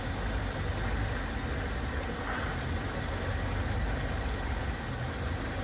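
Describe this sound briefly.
Small boat's engine running steadily at low cruising speed, with most of the sound in a low rumble.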